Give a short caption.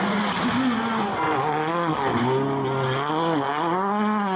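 Rally car engine revving hard, its pitch climbing and dropping several times as the throttle is worked, over the noise of tyres sliding on loose gravel.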